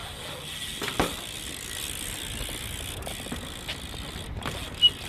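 BMX bike rolling over concrete, its rear hub ticking as it coasts, with scattered clicks and a sharp knock about four and a half seconds in.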